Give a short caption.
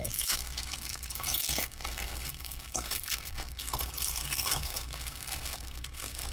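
Clear plastic bag of model-kit parts crinkling as it is handled and pulled open by hand.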